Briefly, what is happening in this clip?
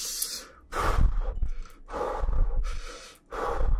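Close-miked slurping and chewing of instant ramyeon noodles in broth.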